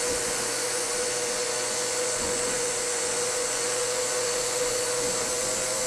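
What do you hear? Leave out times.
Bissell PowerForce Compact upright vacuum cleaner switched on.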